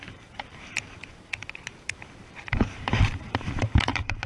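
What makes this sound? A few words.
footsteps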